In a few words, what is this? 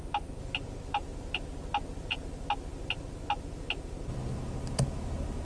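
turn signal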